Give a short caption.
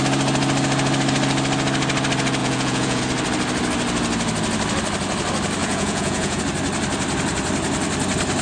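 Robinson R44 Raven II helicopter running close by, its Lycoming six-cylinder engine and main rotor making a steady, rapid beat.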